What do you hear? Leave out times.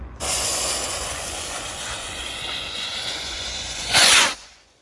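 Firework rocket.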